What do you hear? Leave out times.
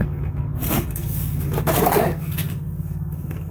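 Hard plastic prop panels and their plastic clips being worked by hand: a few sharp plastic clacks and knocks.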